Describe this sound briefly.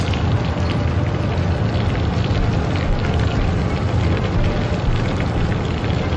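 Crinkle-cut fries deep-frying in hot oil in a small saucepan: a steady sizzling crackle of bubbling oil.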